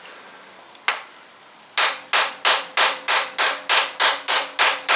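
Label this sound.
hammer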